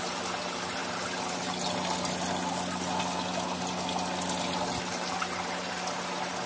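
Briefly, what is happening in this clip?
Steady trickling, running water with a steady low hum under it.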